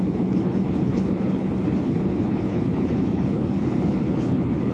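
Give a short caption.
Steady in-cabin noise of an Airbus A319-111 airliner on approach: air rushing past the fuselage mixed with its CFM56-5B5 turbofan engines running, under a steady low hum.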